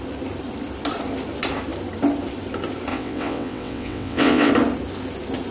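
Thick yogurt gravy with paneer sizzling in a kadai while a wooden spatula stirs and scrapes through it, with a louder stroke about four and a half seconds in. The gravy is being cooked down to thicken it.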